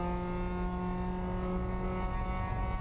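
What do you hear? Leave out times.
Mazda Miata race car's four-cylinder engine at racing revs, rising slowly as it pulls through a gear.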